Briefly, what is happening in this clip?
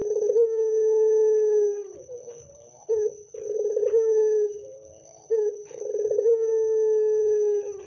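Barbary dove (puter) cooing over and over.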